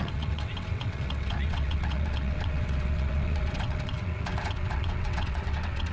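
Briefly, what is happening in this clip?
Tow truck's engine running to drive the wrecker's boom and winch while the stuck pickup's front end is lifted out of the sand, with regular ticking over the drone.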